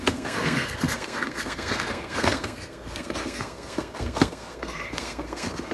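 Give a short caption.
Hands handling a large cardboard box, scraping and rubbing against the cardboard and its packing straps, with scattered small knocks and clicks as the box is shifted and turned.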